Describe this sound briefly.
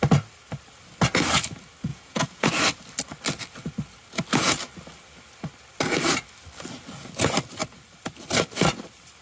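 Chef's knife chopping a raw potato into cubes on a hard plastic surface: a long run of irregular sharp knocks and blade scrapes.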